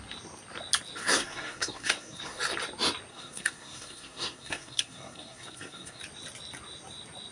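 Close-up mouth sounds of people eating rice and boiled beef leg with their hands: chewing and lip-smacking, heard as many short, wet clicks at an irregular pace.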